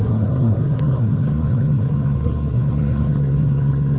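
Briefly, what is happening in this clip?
2011 Ford Mustang GT's 5.0 V8 idling steadily through its exhaust just after a cold start.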